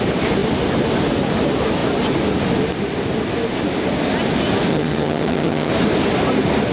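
Steady rushing noise of a large waterfall and churning river water, with wind buffeting the microphone on a moving boat.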